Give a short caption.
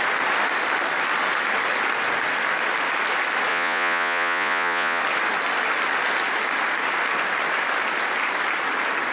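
A large audience applauding steadily.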